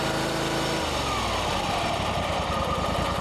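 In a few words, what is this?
lawn tractor engine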